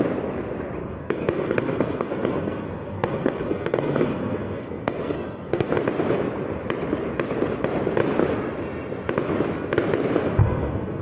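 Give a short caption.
Fireworks display: a continuous run of bangs and crackles from bursting shells.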